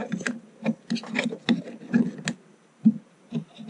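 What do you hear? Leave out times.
Hands handling and fitting hard plastic 3D-printed fan duct parts and a small blower fan on a 3D printer's print head.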